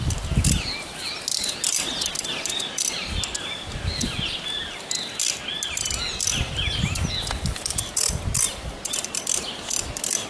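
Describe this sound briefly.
Birds chirping and chattering in the trees.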